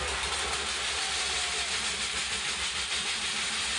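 Pastellessa band playing: wooden barrels and vats beaten and iron sickles struck, making a loud, dense, continuous metallic clatter over a low drumming rumble.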